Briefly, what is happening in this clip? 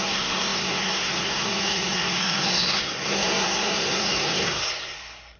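Ryobi jigsaw with a fine metal-cutting blade sawing out the cross piece of a Ram truck's factory grille.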